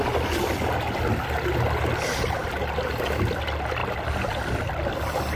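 Water trickling and lapping along the hull of a small boat gliding over a calm lake, over a steady low hum.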